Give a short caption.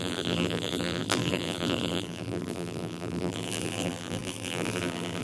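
Gas torch flame blasting into sand casting moulds: a steady, loud rushing noise that shifts in tone a couple of times.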